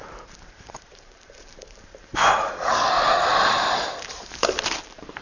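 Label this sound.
breathing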